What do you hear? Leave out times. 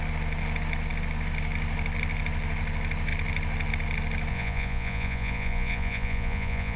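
Kolb ultralight aircraft's engine and propeller droning steadily in flight.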